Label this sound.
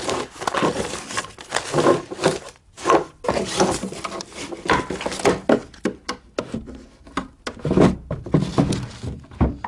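sweeping, drawer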